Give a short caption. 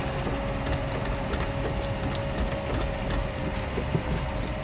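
Compact excavator's diesel engine running under load with a steady hydraulic whine, while the ripper tooth tears at a stump, giving scattered sharp cracks and snaps from the roots.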